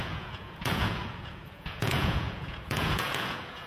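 Aerial fireworks shells bursting overhead: several sharp bangs at uneven intervals, each trailing off in a low rolling rumble.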